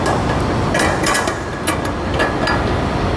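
Scattered light clicks and ticks, irregularly spaced, over a low steady machinery hum.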